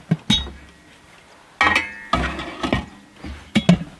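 Metal clunks and clinks of a baking tin going into a small 12 V Travel Buddy oven and the oven being closed up: a handful of separate knocks, some with a short metallic ring, the loudest near the end.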